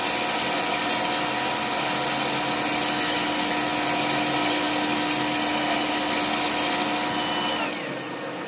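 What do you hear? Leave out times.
Powermatic wood lathe running with a steady motor whine while a turning tool cuts the spinning black walnut bowl, adding a hiss of shavings.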